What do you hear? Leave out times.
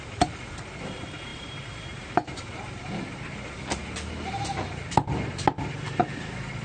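Butcher's cleaver chopping a goat leg on a round wooden log block: about ten sharp chops at irregular intervals.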